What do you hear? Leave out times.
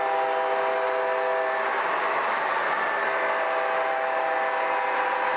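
MTH model coal train rolling along its track with a steady running noise of wheels, while the diesel locomotive's sound system blows its horn.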